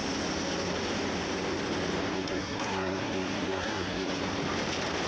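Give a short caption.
Diesel engines of heavy demolition excavators running steadily, including the long-reach Liebherr 954. Concrete crunches and debris clatters down several times as the attachment breaks up the top of a wall.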